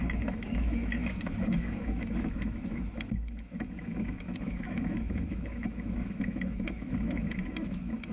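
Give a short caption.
Water splashing and slapping against the bow of a sea kayak paddled at race speed, in short irregular splashes over a steady low rumble of wind on the microphone.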